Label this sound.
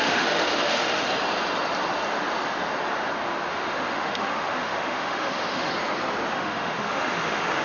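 streetcar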